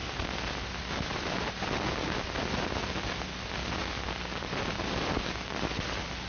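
Steady hiss of an old film soundtrack with a low hum and a few faint crackles; no shots are fired.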